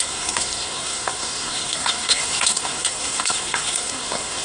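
Leather wrapping and leather cord being unwound by hand from a wooden banner pole: soft rustling with scattered, irregular light clicks and taps, a few sharper ones near the end.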